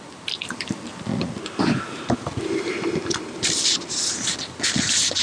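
A sheet of paper rustling and crinkling in the hands as it is held and shifted, with scattered soft clicks and one sharper tap about two seconds in.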